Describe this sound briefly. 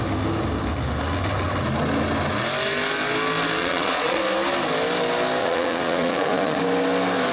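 Early-1950s Chevrolet gasser drag car's engine, loud throughout.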